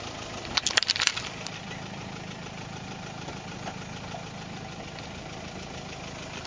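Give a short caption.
A car's engine idling steadily while its tyre rolls over and crushes objects, with several short bursts of crunching and cracking over the engine's hum.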